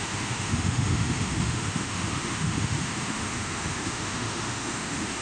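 A large waterfall pouring over rocks into its pool: a loud, even, unbroken rush of falling water.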